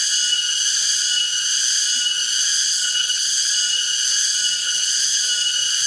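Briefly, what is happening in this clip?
Steady chorus of insects.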